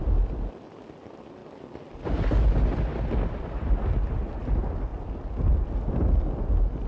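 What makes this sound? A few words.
thunderstorm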